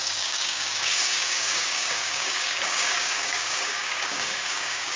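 Ginger-garlic paste frying in hot desi ghee in a karahi (wok): a steady sizzle with small crackles as a wooden spatula stirs it.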